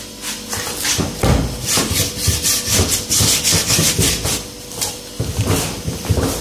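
Hands gathering a flour-and-water dough in a glazed earthenware bowl: a knock about a second in, then repeated pressing and rubbing strokes of palms and dough against the bowl's floury surface, a couple a second.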